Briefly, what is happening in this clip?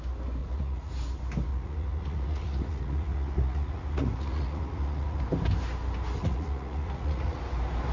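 Double-decker coach's engine running with a steady low rumble, heard from inside the bus, with a few scattered knocks and clunks.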